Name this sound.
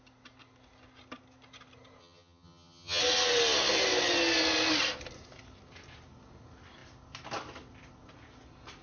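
power drill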